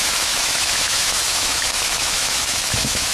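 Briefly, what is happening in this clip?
Small freshwater shrimp and tiny fish deep-frying in a wok of hot oil, just added to the pan.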